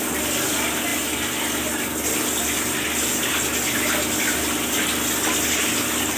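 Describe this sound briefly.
Tap water running at a kitchen sink while steel vessels and lids are rinsed, with occasional clinks of metal utensils.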